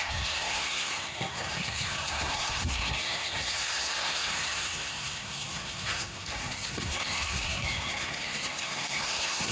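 Battery-powered Monster Jam Megalodon Storm RC monster truck's electric motors whirring as it drives through thick, long lawn grass, rising and easing off with the throttle.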